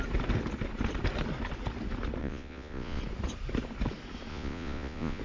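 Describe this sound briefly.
Kona Process X full-suspension mountain bike riding fast down rocky singletrack: a continuous clatter of tyres over dirt and rocks, with the chain and frame rattling and wind rumbling on the helmet camera's microphone.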